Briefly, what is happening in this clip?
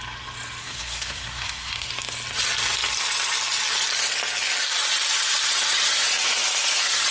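Cubes of raw red meat being dropped into hot oil in a cast iron skillet, sizzling.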